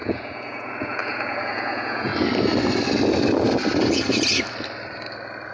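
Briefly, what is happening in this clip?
A road vehicle passing by.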